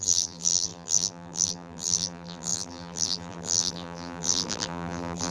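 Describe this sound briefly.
House sparrows chirping.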